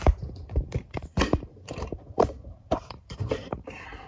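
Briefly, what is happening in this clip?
A phone camera being handled and fitted onto a tripod mount: irregular clicks, knocks and scrapes of plastic and metal.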